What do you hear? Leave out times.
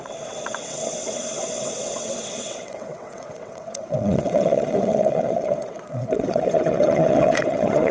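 Scuba diver breathing through a regulator, heard underwater.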